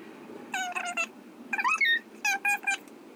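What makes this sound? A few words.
animal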